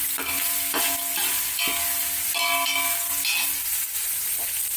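Oil sizzling in a metal pan while a metal slotted spoon stirs a tempering of mustard seeds, green chillies, garlic and curry leaves. The spoon clinks and scrapes against the pan several times, and some strikes leave a short metallic ring.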